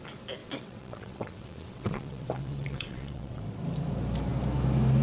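Close-up eating sounds: a sip from a plastic bottle, then small mouth and fork clicks and chewing. A low hum builds up through the second half and is loudest near the end.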